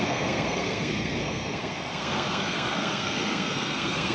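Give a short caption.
The Jobsworth x3 stove's gas burner burning steadily under a pot of about a litre of water that is just starting to steam, well short of the boil.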